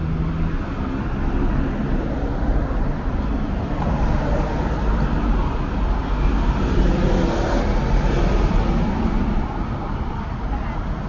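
City street traffic: cars running by, with one vehicle passing close about halfway through.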